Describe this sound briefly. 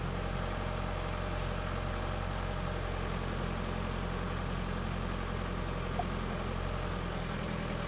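Branson 5025C tractor's diesel engine running steadily, driving the hydraulics of the forestry trailer's crane as it loads logs. A few brief sharp knocks come from the logs in the grapple.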